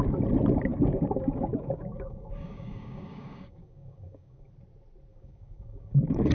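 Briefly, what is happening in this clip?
Scuba diver breathing through a regulator underwater: a quieter hiss on each inhale.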